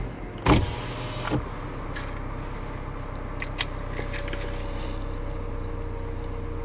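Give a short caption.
Truck engine idling as it warms up, heard from inside the cab as a steady hum with a faint held tone.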